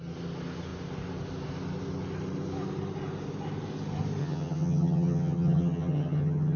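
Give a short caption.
A motor vehicle's engine running with a steady hum.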